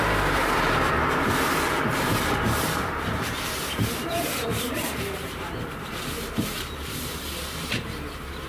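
Brush strokes rubbing wood impregnant into an old wooden window frame, with a few light knocks. A passing vehicle fades out in the first second.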